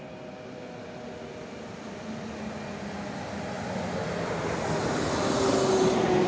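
České dráhy class 151 electric locomotive hauling a passenger train, approaching and passing close by. Wheel-and-rail noise with a steady tone grows steadily louder, peaking near the end as the locomotive goes past.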